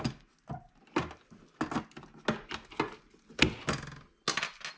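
Aviation snips cutting D-sub connector ports off a circuit board: a quick, irregular series of sharp snaps and clicks.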